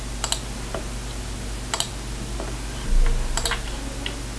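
Computer mouse clicks: a few sharp single and double clicks spaced out over a steady low electrical hum. A brief low thump comes about three seconds in.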